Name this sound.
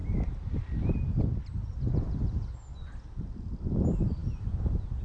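microphone noise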